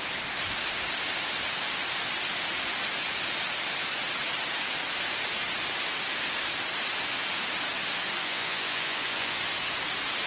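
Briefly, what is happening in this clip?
Water rushing over a stepped weir: a steady, even hiss that carries most of its energy in the high end.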